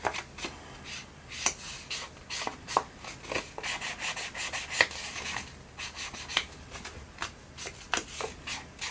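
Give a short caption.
A small ink applicator rubbed and dabbed along the edge of a paper card in runs of quick, short strokes.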